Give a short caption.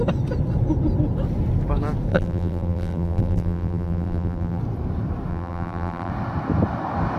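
Steady road rumble inside a moving car.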